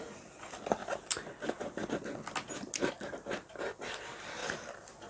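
Small white cardboard box being handled and opened by hand: scattered light taps, scrapes and rustles.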